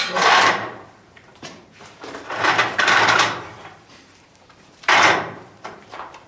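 Wooden post being worked into place against stone, making three bursts of scraping and knocking; the middle one is the longest and the last starts sharply.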